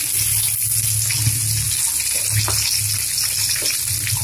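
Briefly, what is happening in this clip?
Salted fish frying in hot oil in a wok: a steady, faint sizzling hiss with scattered pops and crackles.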